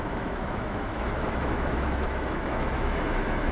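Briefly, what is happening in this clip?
Wind rushing over the microphone and tyres rolling on asphalt as an e-bike is ridden at about 20 mph: a steady rush with gusty low buffeting.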